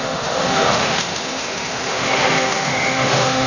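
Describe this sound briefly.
SMB Flamingo KFA automatic copying shaper running.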